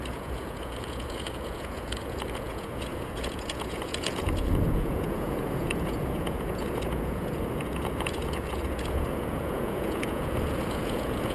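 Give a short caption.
Merida TFS 800-D full-suspension mountain bike riding over a gravel and dirt trail: steady tyre noise with frequent clicks and rattles from the bike over bumps.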